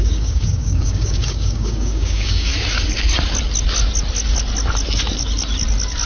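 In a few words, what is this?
insect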